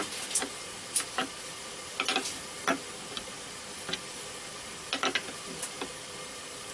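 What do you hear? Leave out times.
Irregular small clicks and short scrapes of pliers and a wrench working a nylon nut gently on a plastic-and-metal assembly.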